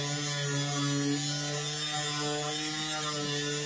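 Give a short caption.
Small electric detail sander running against a wooden axe handle, sanding it down: a steady motor hum that wavers slightly in pitch.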